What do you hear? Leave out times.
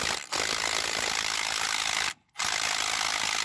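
Cordless impact driver hammering steadily as it backs out the piston set screw of an excavator hydraulic cylinder, a screw staked with a prick punch to keep it from backing out.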